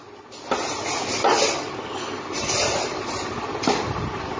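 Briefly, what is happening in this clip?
Heavy knife chopping raw green mangoes on a wooden block: about five sharp knocking chops at uneven intervals, the blade striking through the fruit into the wood.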